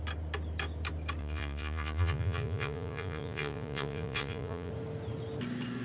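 Sharp, irregular metallic ticks and taps, a few a second, as a hand tool is knocked and scraped against welded steel, over a steady low hum.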